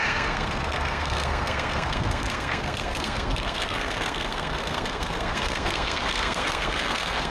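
Bicycle tyres rolling over a dirt and gravel trail: a steady crunching hiss dense with small ticks of stones, over a low rumble.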